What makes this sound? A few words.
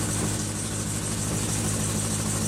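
car engine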